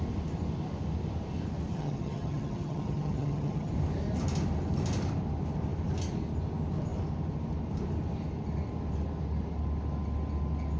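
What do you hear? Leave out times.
Inside a NABI 45C-LFW city bus under way.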